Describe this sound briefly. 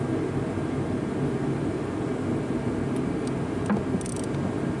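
Tractor engine running steadily with its hydraulics under pressure, the spool valve leaking and spraying oil.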